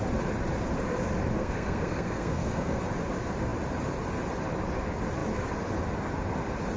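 EP2D electric multiple-unit train running between stations: a steady rumble of wheels on rails and running gear, with a faint high hiss that comes and goes.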